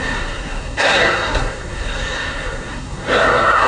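A man breathing hard while catching his breath between sets of push-ups: two loud, rushing breaths, one about a second in and one near the end.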